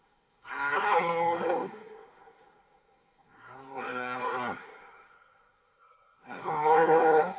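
Red deer stag roaring in the rut: three long, deep roars, about one every three seconds, each dropping in pitch as it ends.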